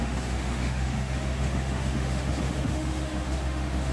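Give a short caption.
Tractor engine running as it levels ground.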